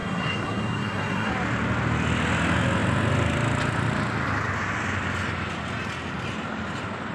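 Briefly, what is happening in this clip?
Steady road-traffic noise from a busy city street, engines and tyres blending into a swelling and ebbing rumble.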